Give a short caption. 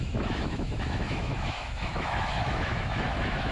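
Wind rumbling steadily on the microphone of a camera mounted on a moving bicycle.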